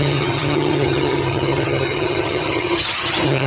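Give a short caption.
Compressed air hissing from an air nozzle as lint is blown out of a Pfaff Hobbylock 788 serger's base plate.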